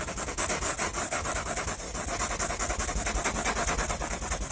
Sound effects > Objects / House appliances
Pencil scribbles/draws/writes/strokes at unpredictably speeds.